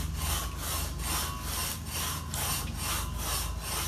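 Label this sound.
rasping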